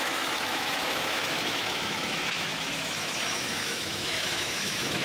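Steady noise of a car running, with a single click about two and a half seconds in.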